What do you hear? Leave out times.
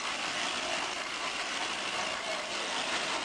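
Small circular scarf-knitting machine running steadily, its electric motor and belt drive turning the needle cylinder with a continuous mechanical noise.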